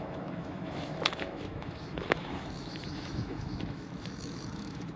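Steady, fairly quiet outdoor background noise with two sharp clicks, one about a second in and another about two seconds in.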